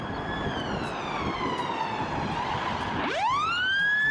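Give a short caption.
Fire engine siren on an emergency run: a wail falling slowly in pitch.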